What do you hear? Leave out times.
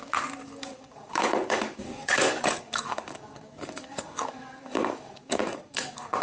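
A string of crisp crunches as pieces of baked clay (broken clay diyas) are bitten and chewed.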